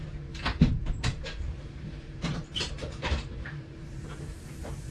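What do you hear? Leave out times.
Diesel multiple unit running, a steady low rumble with a hum.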